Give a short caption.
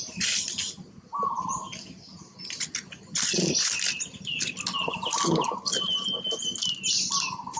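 Young long-tailed macaques giving short, high squeaky calls over and over, with higher chirps among them and dry leaves crackling as the infants scramble about.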